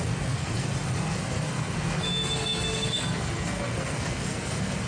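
Heavy rain falling steadily on a street, over a low rumble of passing traffic. A brief high-pitched tone sounds for about a second, roughly two seconds in.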